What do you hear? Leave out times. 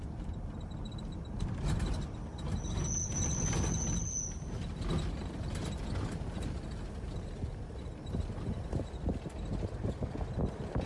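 Car driving on a rough dirt road, heard from inside the cabin.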